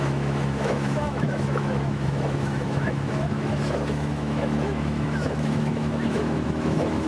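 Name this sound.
motorboat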